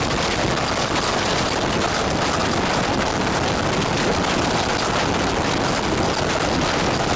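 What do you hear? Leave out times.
Loud, steady wind rushing over the microphone at the open door of a moving train coach, blended with the train's running noise on the rails.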